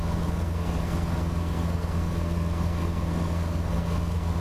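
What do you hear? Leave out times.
Piper PA-28-140 Cherokee's four-cylinder Lycoming engine and propeller as heard inside the cabin, a loud, steady drone during the climb-out after takeoff.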